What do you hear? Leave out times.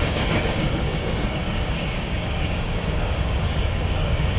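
BNSF freight train of covered hopper cars rolling past close by, a steady loud rumble of steel wheels on rail.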